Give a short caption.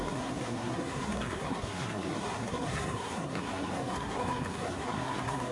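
Steady wind rush over the microphone of a camera mounted on a road bike moving at speed, mixed with tyre noise on asphalt. A steady tone runs through it.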